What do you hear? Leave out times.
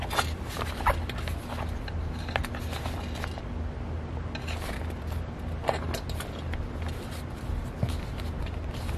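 Stiff paper and card pages of a handmade junk journal rustling and tapping as the book is handled and its pages turned, in a string of irregular short clicks and rustles.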